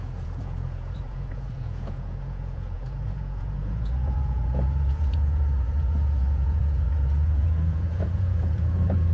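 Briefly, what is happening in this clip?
Outboard motor of a river boat running steadily under way.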